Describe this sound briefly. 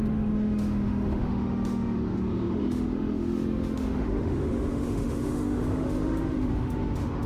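Honda Transalp XL750's parallel-twin engine through a Mivv Dakar exhaust with an Arrow decat, pulling under way with the revs rising and falling.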